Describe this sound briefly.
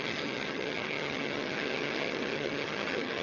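Passenger coaches of a departing train hauled by a PKP EP09 electric locomotive rolling past and picking up speed, a steady rumble of wheels on the rails.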